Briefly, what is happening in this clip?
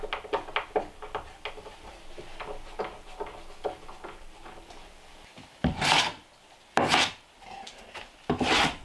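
Wooden knocks on a newly hung plank door, struck with a short log used as a mallet.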